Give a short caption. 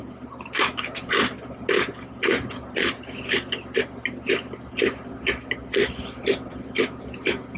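Close-miked eating sounds from an Oreo ice cream cake.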